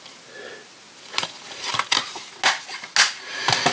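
Plastic Blu-ray cases being handled, giving a series of sharp clicks and clacks, the loudest about three seconds in.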